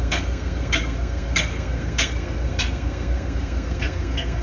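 Hammer blows on a steel pivot pin being driven into the hydraulic ram mounting of a Cat 215 excavator, a sharp knock roughly three times every two seconds, five strong blows and then a fainter one near the end. An engine idles steadily underneath.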